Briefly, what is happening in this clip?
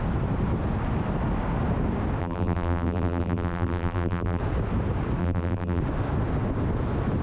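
Car driving: steady low rumble of road and wind noise, with no marked changes.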